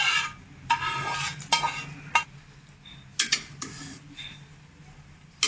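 A perforated steel ladle scrapes sautéed onions and spices out of a non-stick frying pan and knocks against the pan and the aluminium pot. It then stirs them into rice and water in the pot. The sound is a series of sharp metal clinks among scraping and sloshing.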